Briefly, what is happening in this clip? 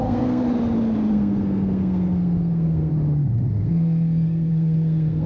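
Honda CB650R's inline-four engine under way, heard from the rider's seat. The revs climb and fall over and over as the throttle is opened and closed through the bends.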